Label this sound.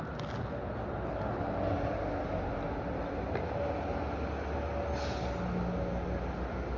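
street traffic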